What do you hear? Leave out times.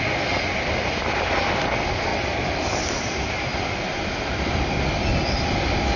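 Steady airport apron noise: the faint, even whine of a distant jet engine over a low rumble of wind on the microphone.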